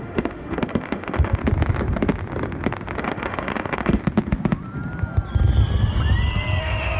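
Fireworks display going off: a rapid, irregular run of sharp bangs and crackles from bursting shells. About five and a half seconds in, a long falling whistle and shorter gliding tones sound over the bangs.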